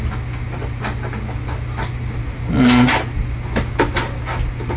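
Scattered light clicks and taps of a plastic runner rack's panels being handled and fitted together, with one louder, longer sound about three seconds in.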